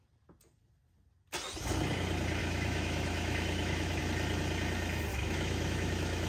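Kubota SCL1000 compact track loader's diesel engine starting about one and a half seconds in and then running at a steady idle.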